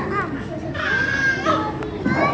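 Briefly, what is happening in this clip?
Hubbub of many children's voices talking over one another, with no single clear speaker.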